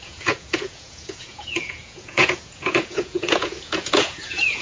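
Dry bamboo leaves and twigs crackling and snapping underfoot in irregular snaps, loudest about halfway through and again near the end.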